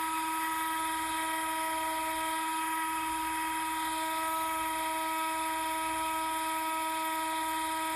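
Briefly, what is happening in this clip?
Motor and propeller of a small RC model airplane heard from the plane's own camera: a steady high whine under power.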